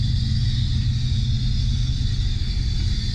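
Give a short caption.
Steady low drone of a John Deere tractor's diesel engine heard from inside the cab, with a constant hiss higher up.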